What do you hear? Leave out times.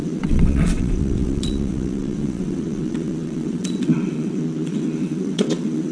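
Steady hum of the small cooling fans on a bank of lithium-ion battery tester modules.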